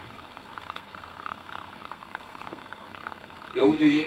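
A pause in a man's speech, filled by a steady background hiss; his voice comes back in near the end.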